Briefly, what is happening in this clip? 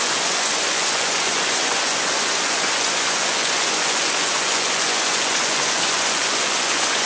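Steady rain falling: an even hiss that holds at one level throughout.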